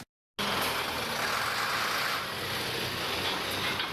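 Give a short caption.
Steady noise of a wet city street.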